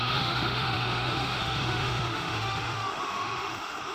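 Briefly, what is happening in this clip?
Belarus 510 tractor's diesel engine working hard under load as its front-loader bucket pushes through sand.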